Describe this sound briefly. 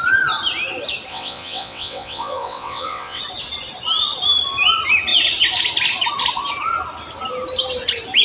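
Several birds chirping and singing together, with many short repeated phrases overlapping through the whole stretch, over a steady high-pitched hum.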